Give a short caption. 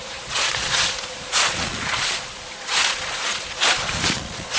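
Footsteps on dry grass and soil: a run of irregular crunching steps.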